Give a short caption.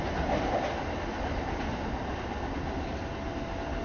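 Kintetsu 1200-series electric express train running at speed, heard from inside the passenger car. There is a steady rumble of wheels on rail.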